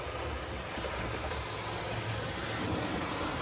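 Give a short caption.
00 gauge model trains running on the layout track: a steady motor hum and wheel rumble on the rails.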